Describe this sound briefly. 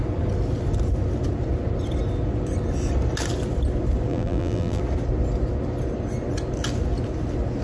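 Hand pruning shears snipping lemon stems off the tree.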